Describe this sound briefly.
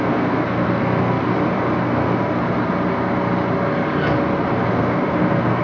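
A 14 x 30 inch Axelson geared-head lathe running under power with no cut: a steady, noisy whir of the motor and wide-face headstock gears, with a constant hum.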